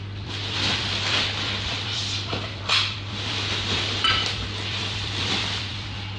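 Plastic wrap crinkling and rustling as metal floor-lamp parts are unwrapped, with two sharp knocks about two and a half and four seconds in, the second a metallic clink with a short ring.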